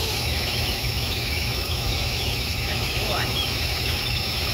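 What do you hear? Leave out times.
Outdoor summer ambience: a steady high insect drone.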